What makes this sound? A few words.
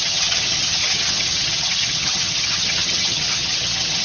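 frying fish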